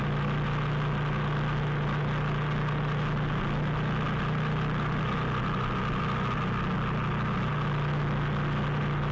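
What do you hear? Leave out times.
Motorcycle engine running steadily while riding, loud and close, with a steady hum that holds its pitch throughout.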